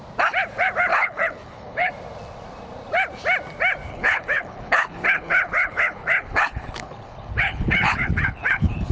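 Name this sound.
dog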